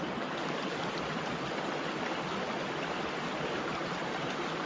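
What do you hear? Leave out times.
Shallow rocky stream flowing steadily over and between boulders: an even, soft rush of running water.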